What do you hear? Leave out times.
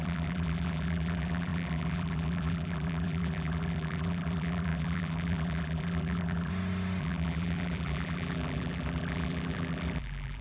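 Passenger ferry's engine running with a steady, loud hum, heard from inside the cabin.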